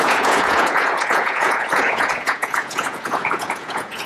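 Audience applauding, the clapping thinning out and getting quieter toward the end.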